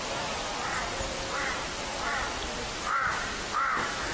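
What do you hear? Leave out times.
Bird calls.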